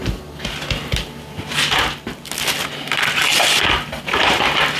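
Plastic cling film crinkling as it is pulled over and pressed around a ball of dough. The rustling grows louder in the second half.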